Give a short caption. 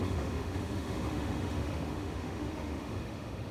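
A JR West 283 series electric limited express train passing through the station at speed without stopping.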